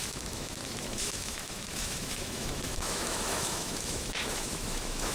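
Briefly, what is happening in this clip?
Hot coals crackling and hissing under whole lamb carcasses roasting over them, with scattered sharp pops.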